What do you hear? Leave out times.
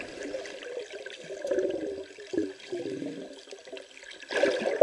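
Water sloshing and bubbling around an underwater camera, muffled by being underwater, in irregular swells, with a few sharp clicks and knocks.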